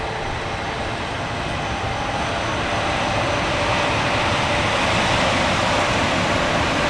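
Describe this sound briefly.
A train approaching, its running noise growing steadily louder.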